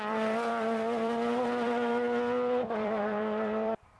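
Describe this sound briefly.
Ford Fiesta rally car at full throttle, approaching and passing close by.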